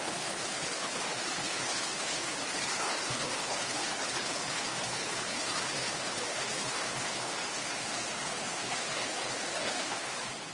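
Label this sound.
water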